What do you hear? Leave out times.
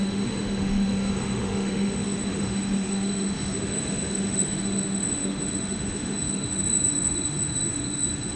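Stadler Flirt electric multiple unit at the platform, its equipment giving a steady low hum.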